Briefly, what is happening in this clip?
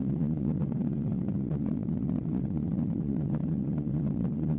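Boeing 737-800 cabin noise during the climb after takeoff: the steady, low rumble of the CFM56 engines and rushing air, heard from a window seat inside the cabin.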